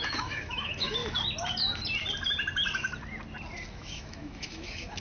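Songbirds singing in the trees, a mix of short high chirps and whistled notes with a quick trill about halfway through.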